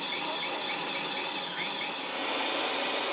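Food processor with an S blade running steadily, blending the pesto ingredients. It gets slightly louder and brighter in the second half.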